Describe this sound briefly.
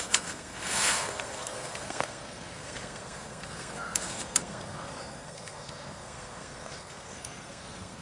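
Scattered light clicks and knocks from the pilot settling into the seat of an electric microlight trike's metal frame, over a steady outdoor hiss; the electric motor is not running.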